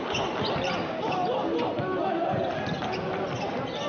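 A basketball being dribbled on a hardwood court during play, a run of bounces, with voices in the arena behind.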